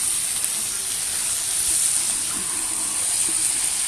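Hilsa fish pieces frying in mustard oil in a pan, sizzling with a steady high hiss.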